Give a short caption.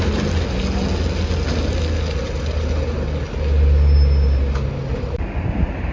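Vehicle engine idling.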